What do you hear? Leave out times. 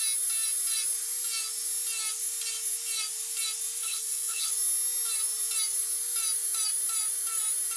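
Handheld rotary tool spinning a small drum bit that grinds into a pine dummy head: a steady high motor whine whose pitch wavers and dips as the bit bites into the wood, over a dry, raspy grinding of wood.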